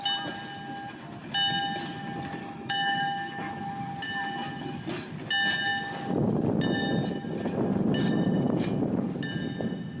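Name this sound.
steam locomotive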